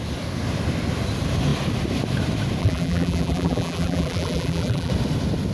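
Sea wind blowing on the microphone in a steady low buffeting, over the wash of fairly strong waves breaking on the shore.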